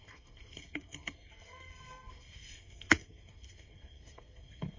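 A horse chewing a carrot: scattered crunching clicks, with one sharp crack about three seconds in.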